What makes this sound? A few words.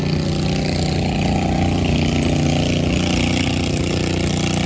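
boat engine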